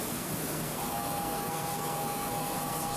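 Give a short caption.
Kintetsu electric train moving at an underground station platform.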